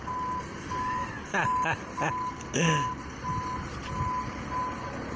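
Truck reversing alarm beeping steadily, one high tone about one and a half times a second, with a few sharp clatters about two to three seconds in.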